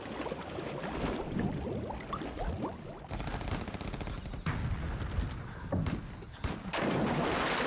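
Muffled underwater sound with a few dull knocks, then a loud splash of a person diving into the water about six and a half seconds in.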